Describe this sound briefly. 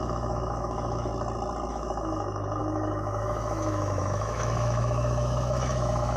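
Diesel engine of a JCB 3DX backhoe loader running under load as its front loader bucket digs into and lifts sand.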